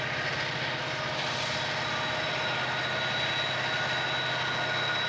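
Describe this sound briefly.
Norfolk Southern EMD SD70ACC and SD70ACE diesel-electric locomotives pulling hard up the grade, a steady deep engine drone with a high whine over it, growing slightly louder as they approach.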